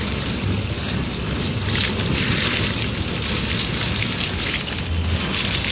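Water poured from a bucket splashing onto a burning gas cylinder, over a steady rushing noise from the gas flame at the valve. The water does not put the gas fire out.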